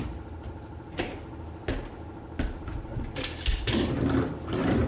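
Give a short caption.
Compressed-air spray gun hissing as it sprays Stabond 440 contact adhesive.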